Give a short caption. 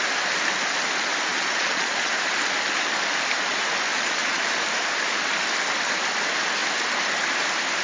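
River water running: a steady, even rush of flowing water.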